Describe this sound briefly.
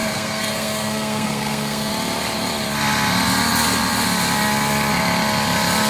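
An engine running with a steady hum.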